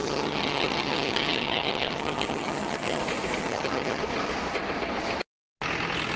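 Paddy thresher running at full speed, a loud steady mechanical rattle and clatter as bundles of rice straw are fed into its drum. The sound cuts out for a moment about five seconds in, then carries on.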